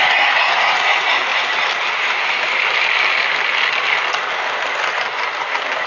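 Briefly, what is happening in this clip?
00 gauge model train running on the track, a steady rolling rattle of wheels on rail with light clicks, fading as the train moves away.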